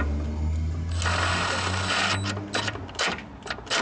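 Hand ratchet clicking as a sensor is tightened in a car's engine bay, with a rasping run of clicks in the middle and a few separate sharp clicks near the end, under a low steady hum.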